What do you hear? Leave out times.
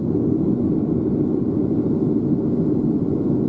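Steady low rumble inside the cabin of a Boeing 737-800 in flight shortly after takeoff: its CFM56-7B turbofan engines and the airflow over the fuselage.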